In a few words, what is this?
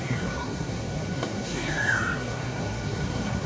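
cat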